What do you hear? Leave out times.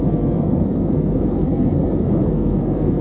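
Steady, deep cabin roar inside an Airbus A320neo in flight, heard from a window seat over the wing: engine and airflow noise running evenly without change.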